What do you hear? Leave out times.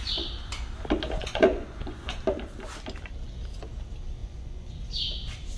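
Scattered light clicks and metal knocks as the valve cover is worked loose and lifted off a jet-ski engine's cylinder head.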